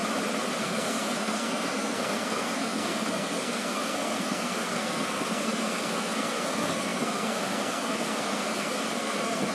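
Steady room background noise: an even hiss with a faint steady hum and no distinct events.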